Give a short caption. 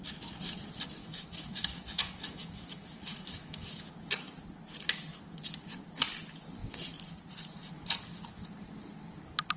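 Scattered light clicks and metal taps from a ratchet and torque angle gauge being handled and seated on a connecting rod cap bolt, over a faint steady low hum.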